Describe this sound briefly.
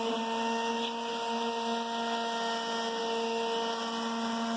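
Electric quarter-sheet palm sander running steadily on the painted wood of a barn door, a constant-pitched motor hum, sanding through the white paint to give the door a distressed, antique finish.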